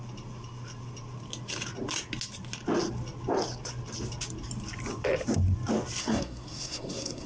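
Small clicks and taps of a plastic soda bottle and its screw cap being handled, with one louder thump about two-thirds of the way through. A steady low hum runs underneath.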